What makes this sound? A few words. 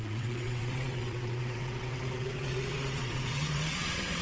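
truck engine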